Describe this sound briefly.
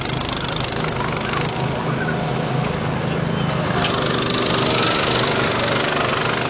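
Go-kart engines running as karts drive around the track.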